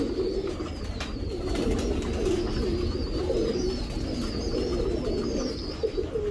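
Domestic pigeons cooing steadily in the loft, low warbling coos overlapping one another.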